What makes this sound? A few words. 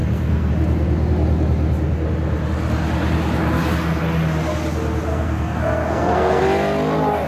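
car engine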